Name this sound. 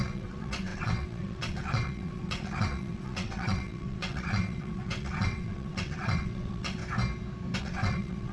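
train bell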